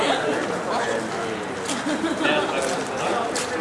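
Several people talking at the same time, overlapping chatter of voices, with a couple of brief sharp clicks.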